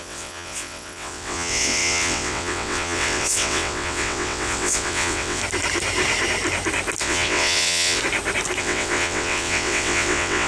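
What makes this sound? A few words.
dog panting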